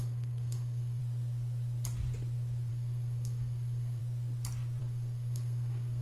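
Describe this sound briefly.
Computer mouse button clicks, about eight single clicks at irregular intervals, over a steady low hum.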